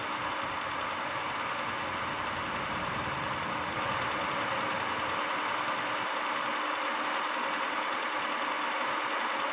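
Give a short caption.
Carbureted car engine idling steadily on a freshly cleaned carburetor while its idle is being set.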